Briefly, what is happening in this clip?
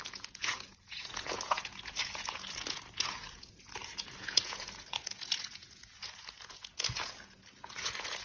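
Slime being kneaded, squeezed and stretched by hand in a glass dish: a continuous run of irregular sticky crackles, pops and squelches as the slime is pulled apart and folded.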